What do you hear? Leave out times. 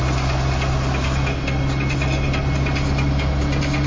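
Steady engine drone and road noise inside a vehicle's cabin at motorway speed.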